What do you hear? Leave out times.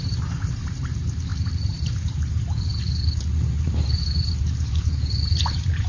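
Bare feet wading through shallow muddy water, squelching and sloshing as they sink and pull free, with a few louder splashes.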